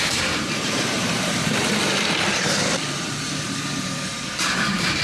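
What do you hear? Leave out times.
LEGO Power Functions train motors whirring and plastic wheels clattering over the track as model trains run past, swelling and fading several times as they come close and move away, with a few sharp clicks along the way.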